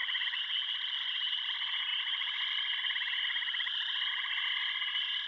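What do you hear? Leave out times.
A chorus of frogs calling in a jungle soundscape. A steady high trill runs throughout.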